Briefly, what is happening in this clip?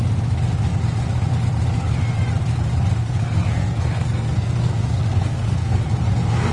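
Ford Mustang GT's V8 on a drag-strip pass.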